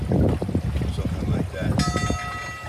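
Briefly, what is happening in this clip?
Water rushing and sloshing along the hull of a small Haven 12½ sailboat under way through choppy water, in uneven surges.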